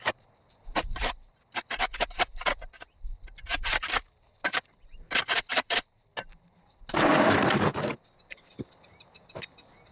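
Shovel blade chopping and scraping overgrown turf and dirt off a concrete sidewalk edge: a run of short, sharp scrapes and knocks, with one longer, louder scrape of about a second around six and a half seconds in.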